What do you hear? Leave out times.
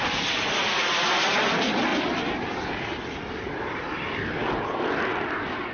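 Aero L-29 Delfín jet trainer's single turbojet flying past.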